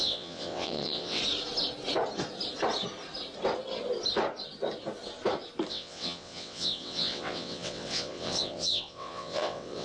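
Horse-stable ambience: small birds chirping over scattered irregular knocks and rustles.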